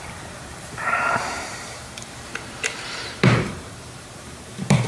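Sharp clicks of fine metal tweezers slipping against the mount knob of a Rode NT-USB Mini microphone as it is pried at: one loud click about two-thirds of the way through and two more near the end. A short soft hiss, like a breath, comes about a second in.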